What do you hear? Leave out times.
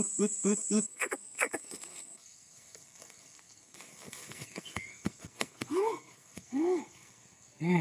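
Greater coucal's deep hooting call.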